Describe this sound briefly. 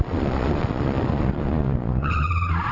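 1997 Nissan Skyline R33 GTS-t's turbocharged straight-six driven hard.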